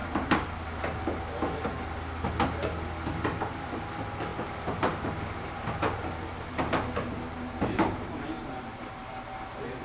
Peñitas, Jardines del Moral, León, Gto., Mexico - Tenería Clavando
A tannery in which the old-style skins are tanned.
A person is heard nailing the skin to a board to immediately put it to dry next to fans that are also heard.
I made this recording on August 8, 2019, at 10:37 a.m.
I used a Tascam DR-05X with its built-in microphones and a Tascam WS-11 windshield.
Original Recording:
Type: Stereo
Una tenería en la que se curten las pieles al estilo antiguo.
Se escucha a una persona clavando la piel a una tabla para enseguida ponerla a secar junto a ventiladores que también se escuchan.
Esta grabación la hice el 8 de agosto 2019 a las 10:37 horas.
Guanajuato, México, 8 August 2019